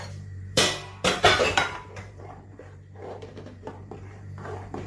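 Loud clattering of kitchen utensils and dishes about half a second in, then the repeated scrape of a spatula stirring a thick rice and coconut-milk pudding in a pot, over a steady low hum.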